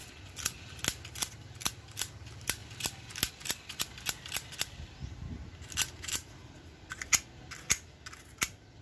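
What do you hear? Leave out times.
Fingers picking and flicking at the rusted metal spring contacts and plastic battery compartment of a TV remote control.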